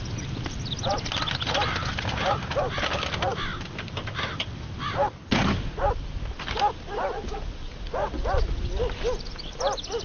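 Birds chirping and calling, with short repeated notes and higher trills, and a single sharp bang about five seconds in, the loudest sound.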